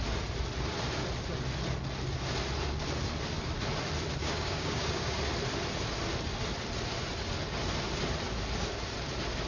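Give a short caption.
Heavy rain beating on a car's roof and windshield, heard from inside the cabin as a steady hiss, over a constant low rumble of the engine and tyres on the wet road.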